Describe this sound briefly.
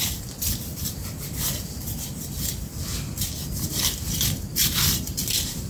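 Weeds and grass being pulled up and torn by hand.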